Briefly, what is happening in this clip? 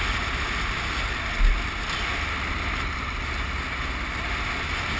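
Harley-Davidson Sportster V-twin engine running as the bike rides along, over wind noise.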